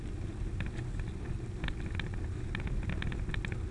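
Steady low rumble of a small electric Greenpower race car rolling slowly over tarmac, with irregular light clicks and rattles, several of them in the second half.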